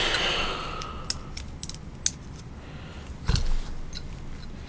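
Light, scattered clicks and ticks of small objects being handled on a desk, with one soft knock about three and a half seconds in.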